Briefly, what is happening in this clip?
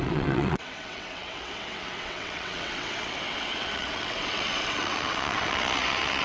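Jet engines at take-off power.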